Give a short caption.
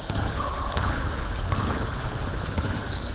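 Basketball dribbled on a wooden gym floor during play: a few dull bounces.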